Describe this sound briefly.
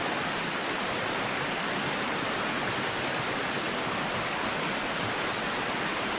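Steady rushing-water white noise: an even, unchanging hiss with little deep rumble and no surging of waves.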